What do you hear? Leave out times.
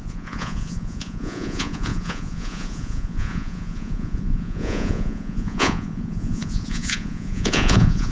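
Soft knocks and rustles of movement along a carpeted corridor.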